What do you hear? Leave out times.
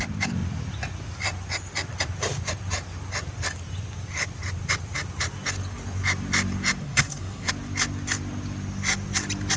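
Rubber-tapping knife shaving a thin strip of bark along the tapping cut of a rubber tree.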